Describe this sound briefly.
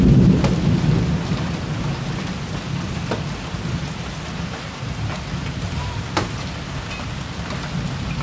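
Steady rain during a thunderstorm.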